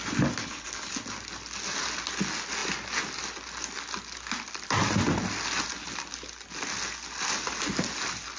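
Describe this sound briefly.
Plastic packaging crinkling and rustling as a bidet toilet seat is unwrapped and lifted out of its cardboard box, with several sharp knocks from the box and seat being handled.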